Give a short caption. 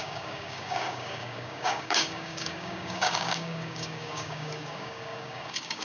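Walnut slats of a folding shelf frame being handled and folded on their metal pivot screws: scattered, irregular sharp clicks and light knocks of wood and hardware.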